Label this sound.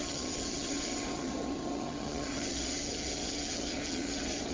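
airbrush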